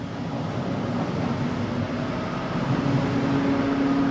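Electric U-Bahn train at a station platform: a steady mechanical hum over general station noise, fading in at the start. A stronger held tone joins about two and a half seconds in.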